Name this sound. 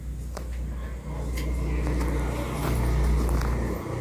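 spoon and pot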